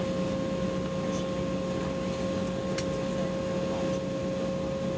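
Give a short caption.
Steady cabin hum of an Embraer E195 airliner taxiing, its General Electric CF34-10E turbofan engines running at low thrust, with a few steady tones held throughout.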